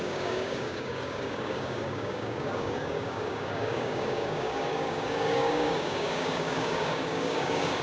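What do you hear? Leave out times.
A pack of dirt late model race cars with crate V8 engines running hard at racing speed.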